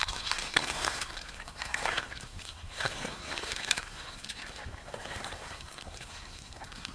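A hand digging and scooping through wet mud in shallow muddy water: irregular squelches, slaps and small splashes, with a few sharper wet clicks.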